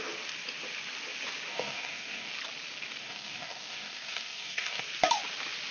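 Slices of hanwoo flat-iron steak sizzling on a hot cast-iron griddle, a steady frying hiss. A sharp click about five seconds in as chopsticks work against the pan.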